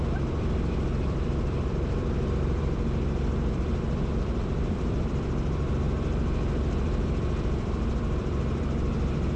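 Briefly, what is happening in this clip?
Helicopter in flight, its rotor and engine giving a loud, steady drone.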